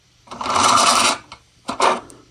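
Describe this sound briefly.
Glass marbles rolling and clattering down a wavy wooden HABA slope.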